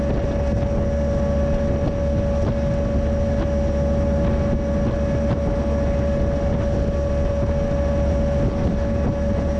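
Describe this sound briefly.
Moving freight train heard from on board: a constant mechanical drone with one steady held tone over a heavy low rumble, plus wind noise, unchanging throughout.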